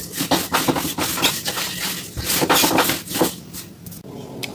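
Wooden rolling pin rolled back and forth over floured dough on a table: irregular scraping and rustling strokes that thin out after about three and a half seconds.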